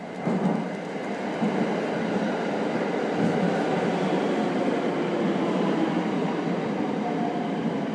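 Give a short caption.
JR West 521-series electric train, two coupled sets, running past along the platform.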